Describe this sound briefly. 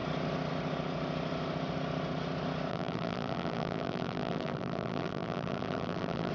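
Mobile pine straw baler running, its engine running steadily.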